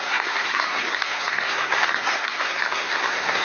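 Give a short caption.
Audience applauding, a dense, steady clapping at the close of a speech.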